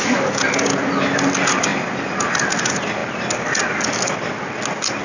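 Small kitchen knife slicing through a red onion held in the hand, a scattered run of short, crisp clicks as the blade cuts, with birds calling faintly in the background.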